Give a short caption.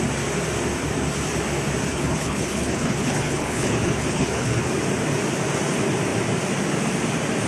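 Fast ferry's engines droning steadily at speed, mixed with the rush of the churning wake and the air on deck.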